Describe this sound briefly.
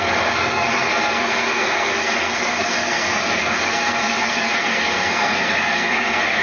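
Small metal lathe running steadily, its motor and gearing giving an even whine.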